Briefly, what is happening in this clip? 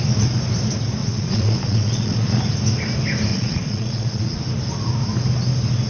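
Outdoor insect chorus: steady high-pitched trilling.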